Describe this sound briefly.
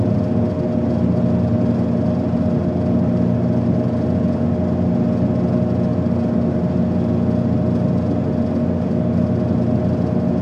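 Electric potter's wheel motor running with a steady hum, several constant tones held throughout.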